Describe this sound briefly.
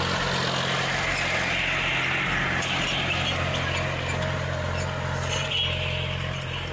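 John Deere 5105 tractor's three-cylinder diesel engine running steadily under load as it pulls a disc harrow through tilled soil, growing louder as it comes closer.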